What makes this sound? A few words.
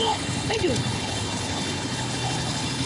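voices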